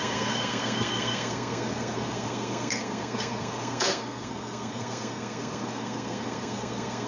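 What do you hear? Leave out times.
MIG welder tack-welding a steel strip onto a snowblower's steel scraper blade.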